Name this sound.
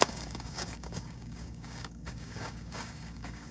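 plastic bag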